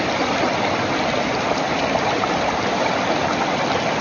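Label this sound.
river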